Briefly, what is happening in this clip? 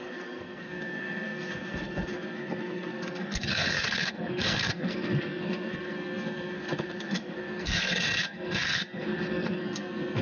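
Angle grinder running, with short bursts of grinding on steel that throw sparks.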